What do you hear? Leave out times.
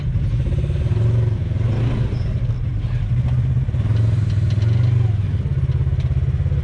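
Polaris RZR XP 1000's twin-cylinder engine running at low revs, its pitch rising and falling a little, as it crawls slowly over rocks.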